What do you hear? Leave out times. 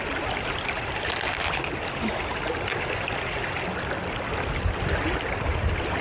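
River water flowing steadily over rocks, with a few scattered small clicks and knocks.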